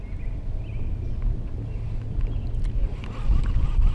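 Low, steady rumble of wind and water noise on a kayak-mounted action camera's microphone, with a few faint clicks from handling a baitcasting reel.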